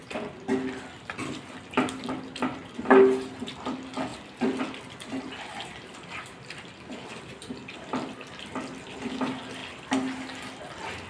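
A spatula stirring chicken pieces through thick, wet gravy in a non-stick pan: irregular squelching and scraping with soft knocks against the pan.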